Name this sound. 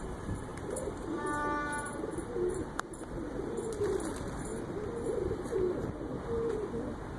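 pigeon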